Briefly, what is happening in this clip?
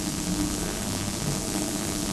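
A steady electrical buzz with hiss over it, unchanging, with no other sound standing out: a fault on the audio track of this taped TV broadcast.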